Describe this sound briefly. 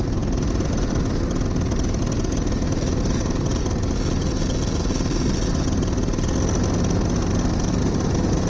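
Paramotor engine and propeller running steadily in flight, loud and close to the microphone.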